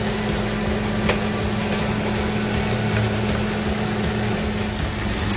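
Catfish pieces in a thick spice masala simmering and sizzling in a frying pan, over a steady low hum, while a silicone spatula turns the fish.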